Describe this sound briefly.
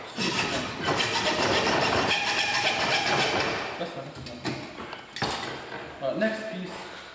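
Hacksaw cutting through a metal box-section bar clamped in a bench vise: loud scraping strokes in long runs.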